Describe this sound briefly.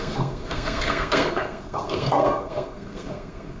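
Handling clicks and clatter of an IDE ribbon cable connector being fitted onto a PATA flash module's 40-pin adapter in an open computer case.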